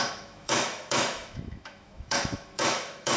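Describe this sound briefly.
Hammer striking a hand-held steel tool set on red-hot steel clamped in a vise: about fifteen sharp metallic strikes, each with a brief ring, coming singly and in quick pairs at an uneven pace.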